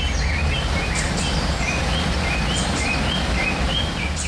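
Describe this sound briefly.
Birds chirping in short, repeated notes over a steady low hum.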